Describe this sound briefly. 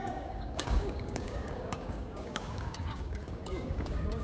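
Badminton doubles rally: sharp racket strikes on a shuttlecock at irregular intervals, with footfalls on the wooden court floor.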